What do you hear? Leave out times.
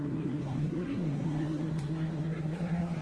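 Engines of several 1800-class autocross cars racing on a dirt track, revving up and dropping back over and over as they accelerate and lift through the corners.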